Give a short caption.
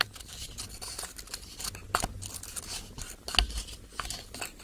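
Close crinkling and sharp irregular clicks and taps.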